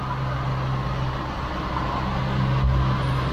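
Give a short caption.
Chairlift machinery running: a steady low mechanical hum under a rushing haze as the chair rolls toward the lower station.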